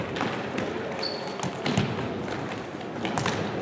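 Futsal ball being dribbled and kicked on a hardwood gym floor: a run of short knocks and footfalls over the general hubbub of a large gym, with a short high squeak about a second in.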